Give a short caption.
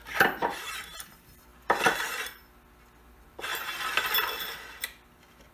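Metal lamp rod and hardware clinking, rattling and scraping as a wooden lamp column is slid over the rod and fitted to the base, in several separate bursts with a few small clicks.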